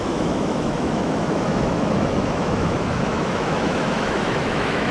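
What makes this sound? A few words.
ocean surf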